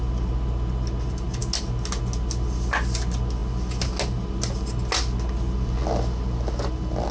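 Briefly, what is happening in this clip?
Cards and hard plastic card holders clicking and tapping on a table, a few sharp ticks.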